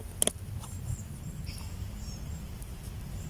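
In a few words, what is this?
dog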